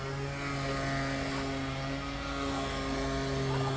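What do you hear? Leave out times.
Steady engine drone holding one pitch throughout.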